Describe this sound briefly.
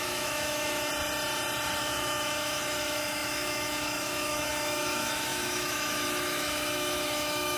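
Electric hydraulic power pack of a vertical textile baler running with a steady hum.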